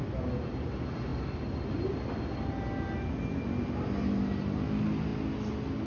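Steady low rumble of restaurant room noise, with a few faint thin tones over it.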